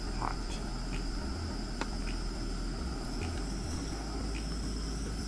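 A metal spoon stirring gumbo in a metal camp pot, giving a few faint light clinks, over a steady high-pitched trill and a constant low rumble.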